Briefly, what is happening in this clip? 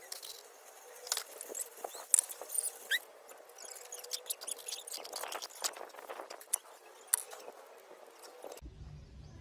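Scattered light clicks and taps of metal parts being handled as timing chain guides are fitted to a Nissan YD25 engine.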